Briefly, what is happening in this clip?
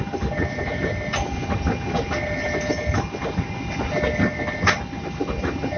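Container freight train's flat wagons rolling past, wheels clacking and knocking over the rail joints with a steady rumble.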